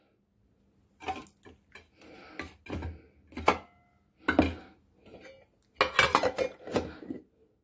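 Stainless steel bowl and lid clattering: a run of knocks and clinks of metal on metal, with one brief ring about three and a half seconds in and a quick flurry of clinks around six to seven seconds, as a bowl of dough is handled and covered with a steel lid.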